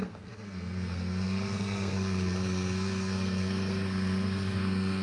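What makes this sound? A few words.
car engine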